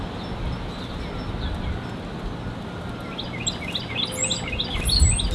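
Wind rumbling on the microphone, with a small songbird singing a quick run of high chirping notes for about two seconds past the middle. Faint wind-chime tones ring underneath.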